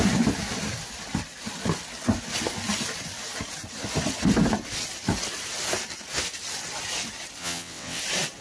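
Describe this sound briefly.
Clear plastic packaging crinkling and rustling as a vacuum cleaner's corrugated hose and attachments are pulled from their bags in a cardboard box, with scattered knocks.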